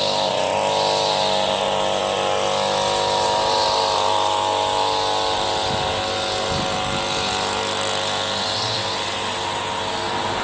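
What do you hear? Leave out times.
A small engine running steadily.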